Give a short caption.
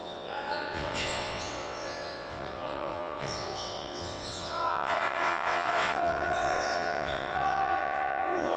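Live sound of a basketball game in a large, nearly empty hall: the ball bouncing on the hardwood court, with players' and coaches' voices calling out and echoing.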